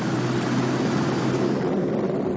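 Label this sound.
helicopter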